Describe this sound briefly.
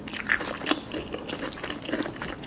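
A person eating, with irregular crisp crunches from biting and chewing toasted bruschetta bread mixed with chewing.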